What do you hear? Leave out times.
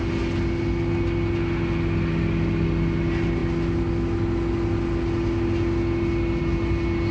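Rebuilt Edmiston hydraulic circular sawmill running, its power unit and hydraulics making a loud, steady drone.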